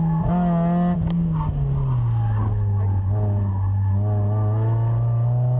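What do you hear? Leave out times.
Mazda Miata's four-cylinder engine heard from inside the cabin during an autocross run, revs climbing and dropping again and again as the car accelerates and lifts between cones.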